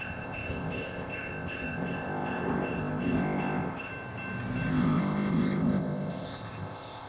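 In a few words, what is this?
train horn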